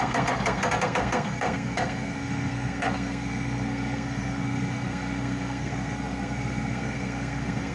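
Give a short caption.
Excavator diesel engine running steadily.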